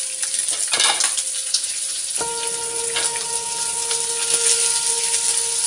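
Chopped peppers and onion frying in oil in a non-stick pan, sizzling steadily while a spatula stirs them through the bacon. A brief clatter about a second in as more vegetables are tipped in from a bowl.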